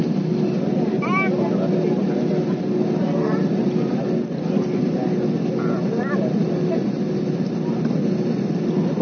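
Jet airliner cabin noise while taxiing: the engines' steady hum at an even level, with a held tone under it, heard from inside the cabin.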